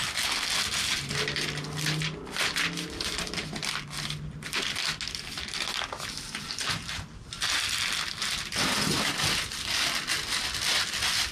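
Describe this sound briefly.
Plastic packaging bags crinkling and rustling as wrapped parts are handled and pulled from a styrofoam packing insert, with sharp crackles throughout.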